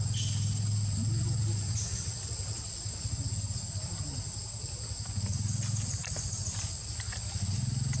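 Insects droning steadily in a high, even buzz, over a low rumble that fades and returns, with a single sharp click about six seconds in.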